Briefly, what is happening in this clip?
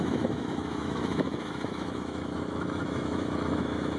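Engines idling steadily out of sight, a low even drone under a steady hiss.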